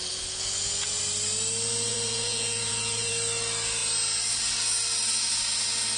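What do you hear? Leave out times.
Electric KDS 450 Pro flybarless RC helicopter spooling up.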